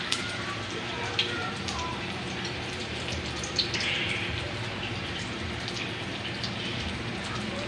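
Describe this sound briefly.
Oil sizzling steadily in a frying pan as batter-and-breadcrumb-coated tofu pieces fry, with scattered crackles and pops.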